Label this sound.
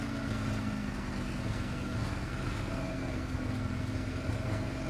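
car engine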